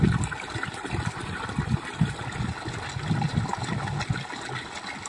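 Water gushing from an irrigation pipe outlet and splashing into a shallow pool, with irregular low splashes and thuds as palmyra palm tubers are swished and rubbed clean in it.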